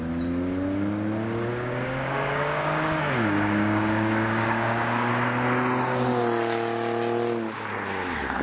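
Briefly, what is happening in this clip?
A 2007 Pontiac G6 GT's 3.5-litre V6 through a Classic Performance GT-R aftermarket exhaust, accelerating hard.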